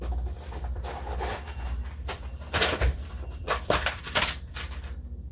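Rummaging sounds: scattered knocks, rustles and clatters as things are moved about, in a cluster through the middle and again near the end, over a steady low hum.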